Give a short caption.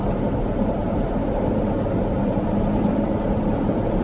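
Steady road noise of a car driving at speed, heard from inside the cabin: tyre roar on the pavement and the engine's low hum, holding even throughout.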